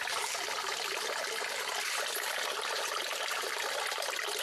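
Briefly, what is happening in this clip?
Thin streams of water pouring from fountain spouts into a shallow pond, a steady splashing trickle.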